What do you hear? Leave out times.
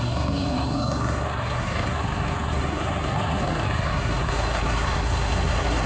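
Kirloskar KMW Mega T15 power tiller's single-cylinder diesel engine running steadily under load with a fast, even chugging, its rear rotary tiller churning the soil.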